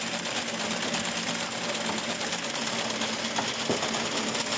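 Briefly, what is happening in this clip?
Kuper FWJ/920 veneer splicer joining two veneer sheets: a few light clicks as the veneer is laid in.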